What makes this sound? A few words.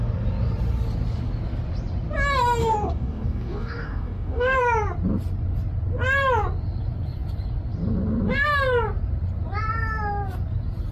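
cat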